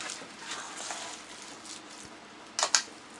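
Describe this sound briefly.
A metal spoon stirring mashed sweet potato and potato in a stainless steel bowl, making irregular scrapes and clinks against the bowl.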